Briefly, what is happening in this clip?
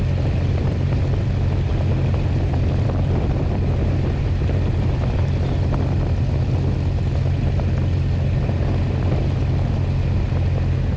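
Cessna 177B Cardinal's four-cylinder Lycoming engine and propeller running at low power while the plane rolls out after landing and taxies.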